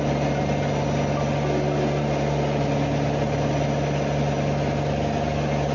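Combine harvester's engine running steadily with an even hum.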